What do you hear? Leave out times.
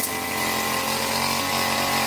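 Backpack brush cutter's small petrol engine running steadily at cutting speed while its blade mows grass, the pitch rising and dipping slightly as it works.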